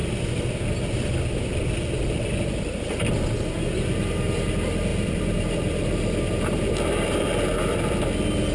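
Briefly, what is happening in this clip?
A sailboat's inboard engine running at low revs, a steady low hum.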